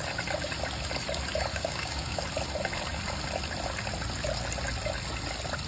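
Thin stream of flushing water from a Suzuki DF140 outboard's coolant outlet trickling into a plastic measuring beaker: a steady patter of small splashes. It is the low flow through the engine's cooling passages with a garden hose on the flush port and the engine not running.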